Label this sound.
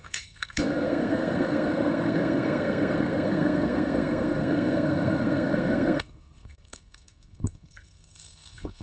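gas torch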